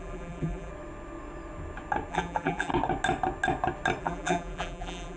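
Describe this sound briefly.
Melt-and-pour soap doughnuts being pushed out of a flexible silicone mould on a kitchen worktop.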